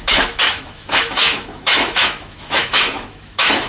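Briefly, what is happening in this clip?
Domestic cats calling.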